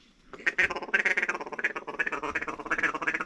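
Ducks quacking and chattering in a rapid, unbroken run of short calls, many a second, starting about half a second in.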